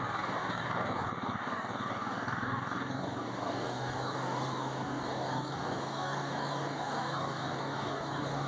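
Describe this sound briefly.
Small single-cylinder-type ATV engine running steadily as it rolls slowly along a gravel drive.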